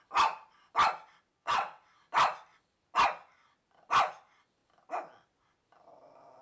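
A Shih Tzu barks sharply seven times in a steady rhythm, one bark every second or less, then gives one weaker bark. After a pause comes a quieter, drawn-out grumble. The barking is a small dog demanding treats.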